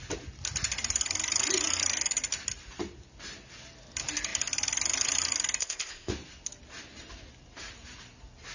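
Bicycle rear freewheel ratcheting in two bursts of fast clicking, each about two seconds long, swelling and then fading. The wheel spins briefly each time the magnet passes the reed sensor and sets off the motor. Between the bursts there are a few soft knocks.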